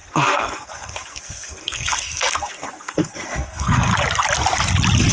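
Water lapping and splashing around a wooden canoe moving through the water, with a sharp knock about half a second in and a louder low rumble setting in past halfway.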